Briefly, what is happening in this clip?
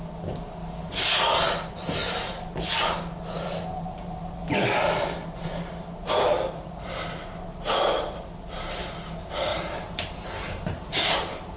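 A man breathing hard through a set of decline press-ups.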